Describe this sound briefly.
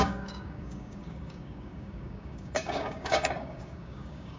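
Scattered metal clinks and knocks as rusty hinge bolts on a Big Green Egg's band hinge are loosened with a socket wrench and the loose bolts and nuts are set down on concrete pavers.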